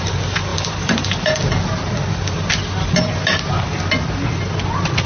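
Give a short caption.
Rice cutlets shallow-frying in hot oil with a steady sizzle. Over it come irregular clicks and scrapes of a perforated steel skimmer against the pan as the cutlets are lifted out.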